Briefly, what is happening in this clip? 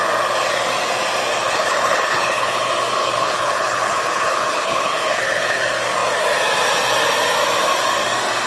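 Handheld hair dryer running steadily, its air rushing out close over wet acrylic paint to blow it into a bloom. The tone shifts slightly as the dryer is moved.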